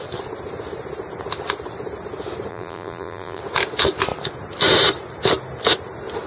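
Adult cat licking a newborn kitten's fur: about five short rasping tongue strokes starting around three and a half seconds in, one of them longer than the others.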